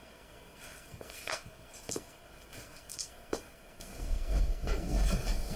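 Six-sided dice being rolled on a table: a few separate sharp clicks spread over several seconds, followed near the end by low rumbling handling noise.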